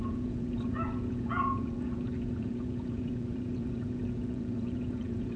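Aquarium filter water flow heard underwater in the tank: a steady low rushing noise with a constant hum. A few short pitched calls from an unseen source sound over it about a half to one and a half seconds in.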